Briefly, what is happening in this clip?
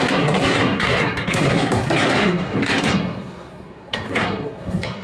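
Steel hydraulic motorcycle jack being shoved and repositioned under a motorcycle, with metal clunks, knocks and scraping.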